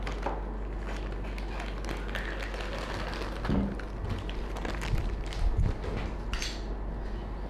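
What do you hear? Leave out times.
Clear plastic bag crinkling and rustling as it is cut open with scissors and pulled back by hand.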